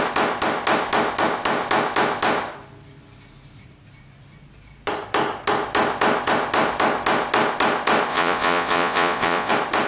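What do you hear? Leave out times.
Small hammer striking a steel punch to peen over a brass bushing riveted into a clock mainspring barrel cover, work-hardening the brass.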